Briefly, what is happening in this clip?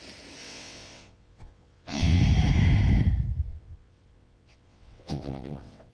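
A person draws a breath.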